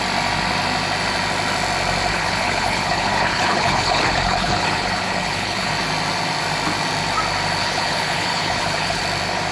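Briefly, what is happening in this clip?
Escorts backhoe loader's diesel engine running steadily.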